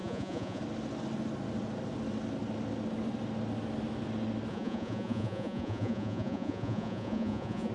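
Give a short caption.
Grain hopper wagons rolling past at speed, their wheels rumbling on the rails with a clickety-clack.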